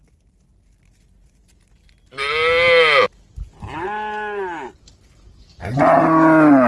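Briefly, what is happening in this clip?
Cattle mooing.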